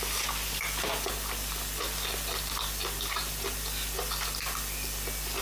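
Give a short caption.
Close-up mouth sounds of a person chewing meat with fufu and okra soup: soft, irregular wet clicks and smacks, with a few sharper clicks scattered through.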